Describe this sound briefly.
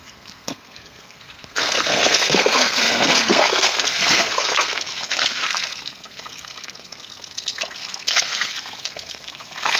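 Shallow muddy water splashing and sloshing as fish are handled in a drained pond.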